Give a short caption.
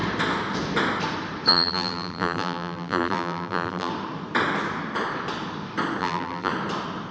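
Table tennis rallies.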